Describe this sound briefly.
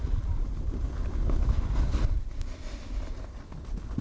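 Wind buffeting the camera microphone in uneven gusts.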